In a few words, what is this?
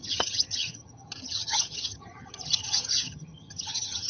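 knife sharpening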